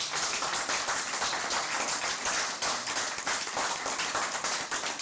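Audience applauding: a loud clatter of many hands clapping, starting suddenly and keeping up steadily.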